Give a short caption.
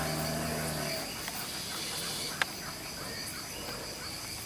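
Toyota Cresta sedan pulling away down a dirt road.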